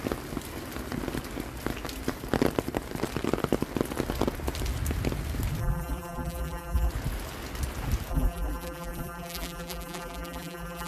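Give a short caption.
Rain falling steadily, many small drops hitting close to the microphone.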